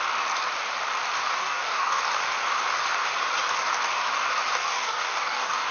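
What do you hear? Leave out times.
HO scale model freight cars rolling past close to the microphone, with a steady rolling noise of their small wheels on the rails.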